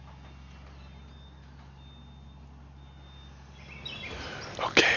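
Steady low hum of an idling vehicle engine, then scraping and rustling from about four seconds in and one sharp loud knock about five seconds in.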